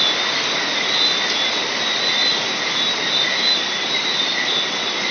Sainte-Anne, Martinique - Averse à Cap Chevalier
La nuit est tombée depuis une heure, soudain une averse de quelques minutes couvre le bruissement des cabrit-bois. Cap Chevalier, quartier résidentiel de la campagne martiniquaise.